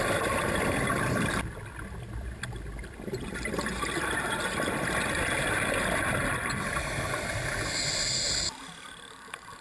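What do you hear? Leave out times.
A scuba diver's regulator breathing underwater.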